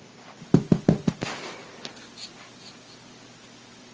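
Three sharp clicks about a second in, followed by a soft brief rustle and a few faint ticks, then quiet room tone.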